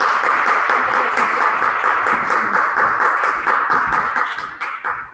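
Applause from a small audience, many separate hand claps in a large, reverberant church hall, dying away about four and a half seconds in.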